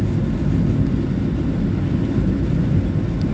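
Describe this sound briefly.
Cabin noise of a Boeing 737-800 on its takeoff roll: its CFM56-7B turbofans at takeoff thrust over a steady low rumble from the runway.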